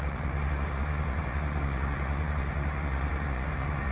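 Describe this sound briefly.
Komatsu hydraulic excavators' heavy diesel engines running with a steady drone. A high repeating beep alarm.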